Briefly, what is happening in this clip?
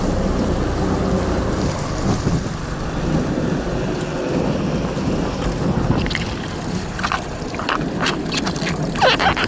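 Wind and water noise around an aluminum jon boat, with scattered knocks and clatter of gear against the hull.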